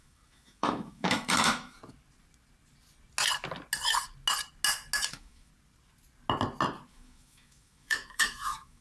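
A white ceramic plate clinking and knocking against a plastic food container as carrot strips are tipped off it, in four short runs of taps, some ringing briefly.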